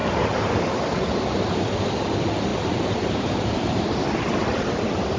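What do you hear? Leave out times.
Shallow rocky stream rushing steadily over stones and small cascades.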